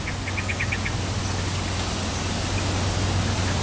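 Steady low background hum that grows slightly louder, with a short run of faint, evenly spaced high chirps about half a second to a second in.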